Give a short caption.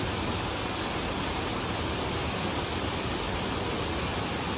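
Yoro Falls, a tall waterfall, pouring down: a loud, steady, unbroken rush of falling water.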